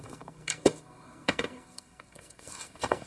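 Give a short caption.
Paper and cardstock being handled on a craft table: a string of short rustles and light taps, about eight of them, spread irregularly.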